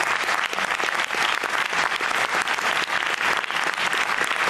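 Cinema audience applauding: dense, steady clapping from many hands.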